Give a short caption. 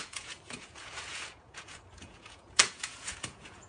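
Manual staple gun driving 3/8-inch staples through plastic house wrap into the wall sheathing.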